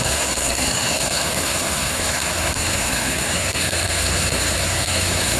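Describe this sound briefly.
Small 16 mm scale live-steam locomotive with a vertical boiler running along the track, giving a steady hiss of steam with a few faint clicks.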